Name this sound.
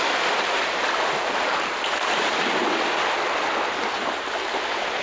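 waves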